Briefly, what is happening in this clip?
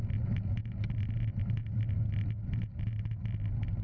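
A motor vehicle running steadily at constant speed: a loud, even low drone that holds one pitch, with no revving or gear changes.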